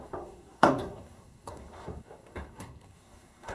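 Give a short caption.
Whirlpool dryer's sheet-metal front panel clunking and rattling as it is hooked onto its bottom mounting clips and swung shut against the cabinet.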